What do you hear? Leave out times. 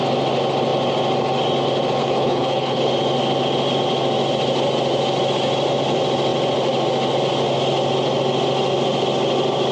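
A steady engine drone made of several constant tones.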